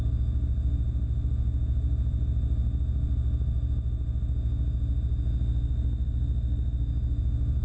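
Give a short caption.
Light aircraft's engine and propeller droning steadily as heard inside the cockpit on final approach.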